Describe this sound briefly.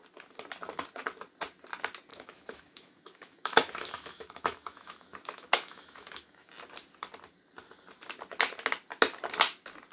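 Twist ties on a toy figure's packaging snapping one after another: a long, irregular run of sharp snaps and clicks, with plastic packaging rustling between them.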